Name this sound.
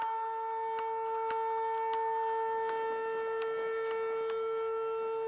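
siren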